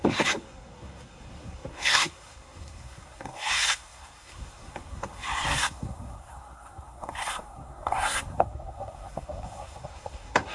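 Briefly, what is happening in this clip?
Stanley No. 4 hand plane taking shavings off the wooden edge of a casement sash.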